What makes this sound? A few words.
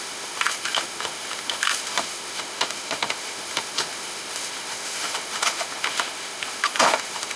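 battery charger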